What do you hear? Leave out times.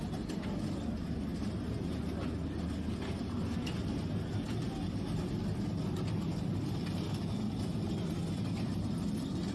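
Kiddie train ride running on its circular tubular steel track: a steady low rumble of the wheels and drive.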